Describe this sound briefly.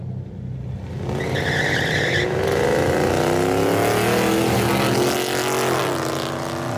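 Two cars in a street drag race: engines idling.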